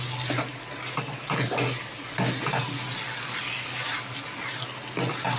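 Chicken pieces and potatoes sizzling in masala in a frying pan as a spatula stirs and turns them, scraping and knocking against the pan several times. A steady low hum runs underneath.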